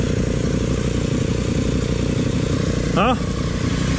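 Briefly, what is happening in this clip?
Honda Africa Twin adventure motorcycle's parallel-twin engine running steadily, heard close up from the rider's helmet.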